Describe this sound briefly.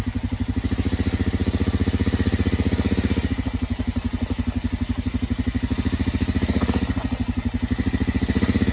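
A 2011 Honda Rancher ES ATV's single-cylinder engine running at low revs as the quad crawls down a rocky washout, with scattered clicks and knocks of rock under the tyres.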